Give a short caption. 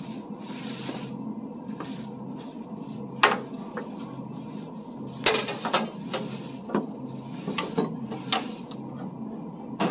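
Scattered knocks and taps of hands handling things at a work table, over a steady low hum.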